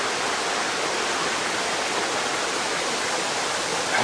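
Small mountain brook running over rocks: a steady, even rush of water.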